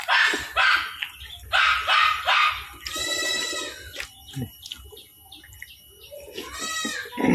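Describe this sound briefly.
Domestic animals calling.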